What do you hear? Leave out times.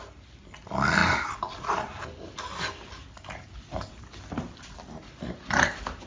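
A dog growling and grunting playfully in short, irregular bursts while it wriggles on its back down carpeted stairs.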